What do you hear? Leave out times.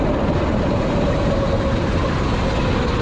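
Rental go-kart engine running continuously at speed over a steady rumble.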